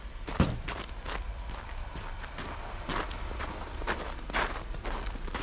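Footsteps on icy, snow-covered ground, with one sharp thud about half a second in.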